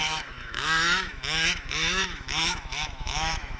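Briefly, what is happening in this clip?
A large-scale FG RC buggy's 27cc two-stroke gas engine, fitted with a tuned pipe, revving up and down again and again as it is driven in throttle bursts.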